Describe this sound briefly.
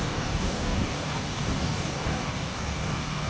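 Fire trucks' diesel engines running as the trucks move slowly along the street.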